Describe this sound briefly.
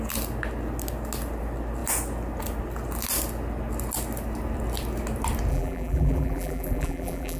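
Shiba Inu biting and chewing a dry chew treat held out by hand. Its teeth make irregular sharp crunches and clicks.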